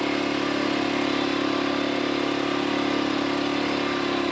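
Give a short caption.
Holder A12 tractor's air-cooled single-cylinder two-stroke Sachs diesel running steadily while pulling a tine cultivator through the soil.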